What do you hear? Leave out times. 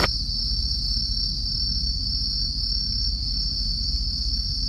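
Steady, high-pitched insect chorus.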